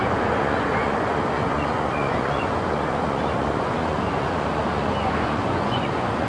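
Steady outdoor background noise picked up by a camcorder microphone, with a few faint, short, high chirps scattered through it.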